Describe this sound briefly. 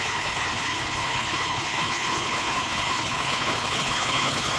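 GE Class 70 PowerHaul locomotive's V16 diesel engine running up under its self-load test, driving into the dynamic brake: a deep steady engine drone with whines that climb slowly and steadily in pitch as it gathers power.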